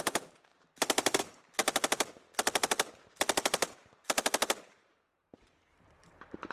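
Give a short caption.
MK 48 7.62 mm belt-fed machine gun firing six short bursts of several rounds each, loud and close.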